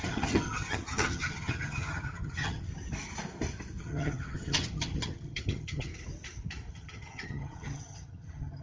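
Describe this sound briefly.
Freight train of tank cars and covered hoppers rolling past, steel wheels clicking and clanking over the rails.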